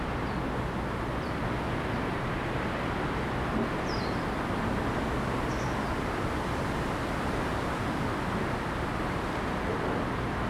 古寧頭戰史館, Jinning Township - In the woods
Birds singing, Wind, In the woods
Zoom H2n MS+XY
3 November 2014, 08:28